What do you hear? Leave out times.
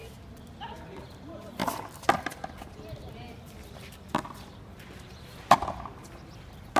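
Frontenis rally: the hard rubber ball cracking off rackets.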